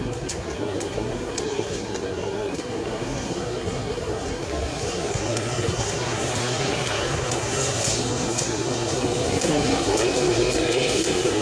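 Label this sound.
jet engine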